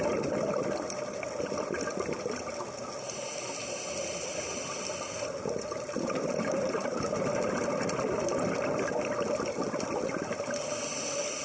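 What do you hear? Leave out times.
Scuba diver breathing through a regulator underwater.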